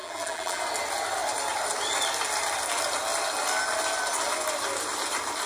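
A congregation applauding steadily, a dense crackle of many hands clapping, heard through a screen's speaker as it plays back.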